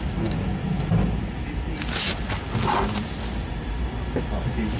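A shrink-wrapped plastic CD jewel case being handled and turned over by hand: a dull knock about a second in, then two short crinkly scrapes of the wrapped plastic a little after two and three seconds in.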